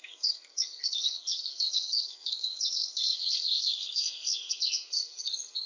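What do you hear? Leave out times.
Several songbirds singing, with overlapping phrases of whistles, trills and chirps.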